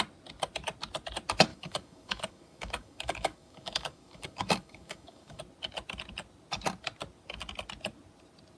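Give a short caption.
Typing on a computer keyboard.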